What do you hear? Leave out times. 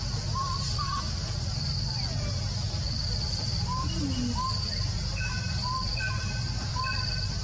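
Forest ambience.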